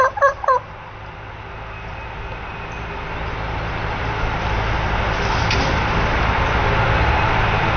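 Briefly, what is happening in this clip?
Wild turkey gobbler gobbling.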